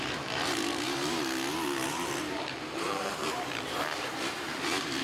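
Honda four-stroke motocross bikes racing, their engines revving up and down as the riders work the throttle through the dirt track's corners and bumps. There is a sharp louder burst about four seconds in.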